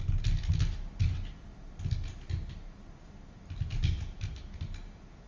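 Computer keyboard typing in three quick runs of keystrokes with short pauses between, one sharper key press about a second in.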